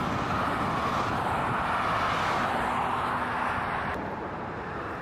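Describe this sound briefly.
Steady roar of road noise from cars moving on a highway.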